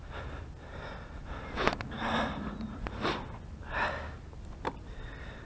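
A cyclist breathing hard while pedalling, with several loud puffing breaths about a second apart, and a couple of short clicks.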